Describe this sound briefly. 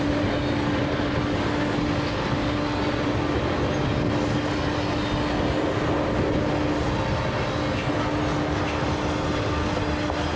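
Intermodal freight train cars loaded with truck trailers rolling past at speed: a steady rumble and clatter of steel wheels on the rails, with a faint steady whine.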